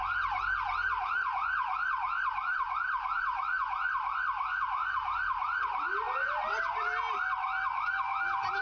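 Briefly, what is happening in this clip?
Fire truck siren on a fast yelp, heard from inside the cab.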